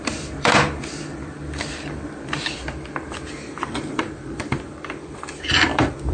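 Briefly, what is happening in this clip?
Plastic back cover of a Lenovo Z51 laptop being pressed into place by hand: irregular sharp clicks and snaps as its clips seat.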